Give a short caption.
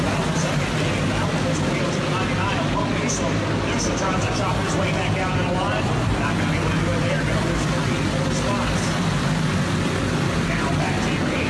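A field of racing karts lapping together: a steady, mixed drone of many small kart engines inside an indoor arena, with crowd voices underneath.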